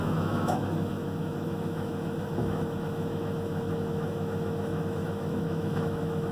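Low, steady electrical hum of room tone, with no distinct sounds.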